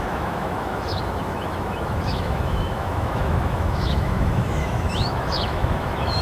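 Small birds chirping, a scattered run of short high calls, over a steady low rumble from the distant approaching diesel freight locomotives.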